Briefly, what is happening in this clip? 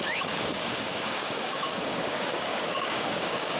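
Herd of Camargue horses galloping through shallow marsh water: continuous loud splashing and churning of hooves in the water.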